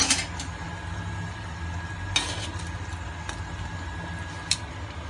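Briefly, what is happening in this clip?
Metal tongs clicking and tapping against a wok now and then over a steady low hum.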